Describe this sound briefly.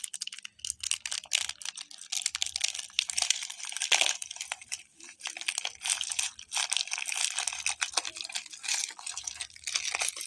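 Plastic biscuit wrappers crinkling and crackling in quick irregular bursts as the biscuits inside are crushed by hand and with a wooden rolling pin.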